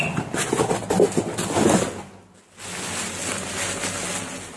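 Hands handling a cardboard box and bubble-wrapped packets: rustling with a few light knocks, a short break to near silence about halfway through, then a faint steady rustle of plastic.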